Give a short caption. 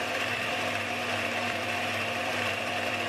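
Vacuum blender's motor running steadily at full speed, puréeing cherries with soaked dates and figs into a thick fruit spread. Its steady hum shifts slightly in pitch a few times as the mix thickens and churns.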